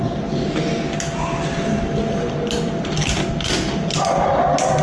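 Scattered clicks and knocks of a car headlight wiring kit being handled: its plastic couplers, relay and cables tapping together, with a short rustle about four seconds in.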